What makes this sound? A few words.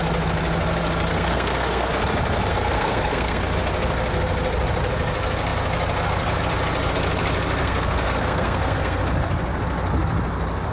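truck engine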